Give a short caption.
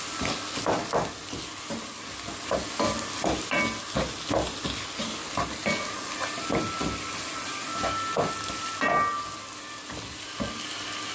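Lamb pieces sizzling in hot oil with onion and garlic in a nonstick pot. A wooden spoon stirs through them with repeated short scrapes and taps against the pot.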